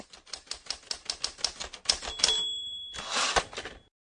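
Creality Ender 3D printer running a print, faint: rapid, even clicking from the moving print head and stepper motors, a brief high whine, then a short burst of noise before the sound cuts off.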